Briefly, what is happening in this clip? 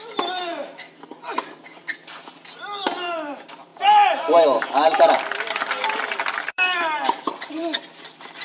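A voice talking over a clay-court tennis match, with sharp tennis-ball strikes from the rallies.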